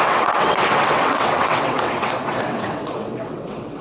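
Audience applauding, loudest at first and dying away over the few seconds.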